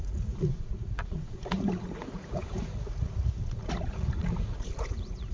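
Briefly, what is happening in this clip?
Canoe being paddled: paddle strokes, dripping water and irregular knocks of the paddle and gear on the canoe hull, picked up by a camera mounted on the boat.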